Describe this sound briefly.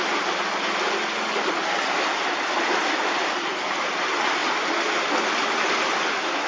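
A steady, even rushing noise with no separate events or changes.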